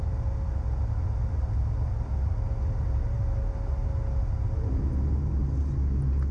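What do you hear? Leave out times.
Cabin noise of a De Havilland Canada Dash 8 Q400 rolling along the runway after landing: a steady low drone from its Pratt & Whitney Canada PW150A turboprop engines and propellers, turning at low power.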